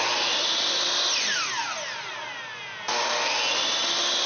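Chop saw motor started twice with no cut. Each time it comes on suddenly, whines up to speed, runs briefly, then is switched off and winds down with a falling whine.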